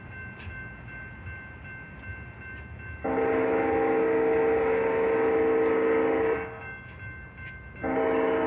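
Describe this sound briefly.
Approaching train's multi-chime air horn sounding the grade-crossing signal: long, long, short, long.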